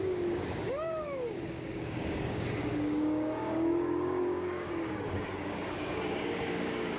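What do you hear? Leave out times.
Car engine heard from inside the cabin during a roll race.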